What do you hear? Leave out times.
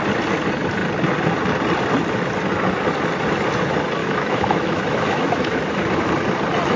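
A boat's motor running steadily, with no distinct strokes or changes.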